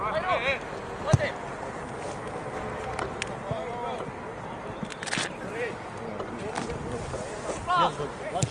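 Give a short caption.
Voices calling and shouting across an outdoor football pitch during play, with a few sharp knocks of the ball being kicked.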